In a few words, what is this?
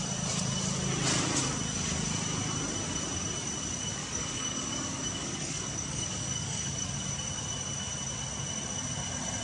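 vehicle engine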